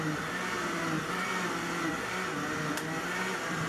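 Countertop blender running, pureeing canned peeled tomatoes to a smooth sauce; the motor's pitch wavers up and down as the load shifts.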